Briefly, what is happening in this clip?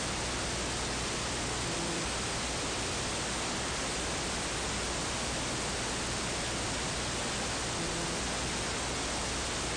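Loud, steady static hiss covering the whole audio track, with no game sound coming through.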